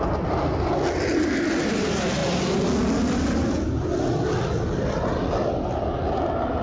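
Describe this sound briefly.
Lockheed Martin F-22 Raptor's twin Pratt & Whitney F119 turbofan engines in a low flyby: a loud, steady jet roar.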